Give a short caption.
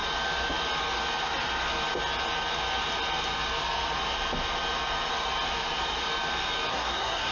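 Handheld electric heat gun running steadily, its fan blowing hot air onto a wall with a faint steady whine on top. A few light knocks sound now and then.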